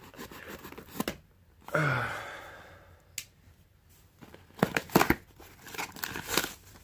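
Packing tape on a cardboard shipping box being slit with a knife and torn open: a run of quick scratchy cuts, a quieter pause, then more ripping cardboard and rustling as the lid is pulled back.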